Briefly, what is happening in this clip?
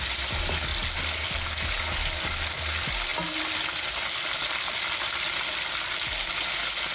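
Chunks of smoked turkey frying in hot oil in a pan.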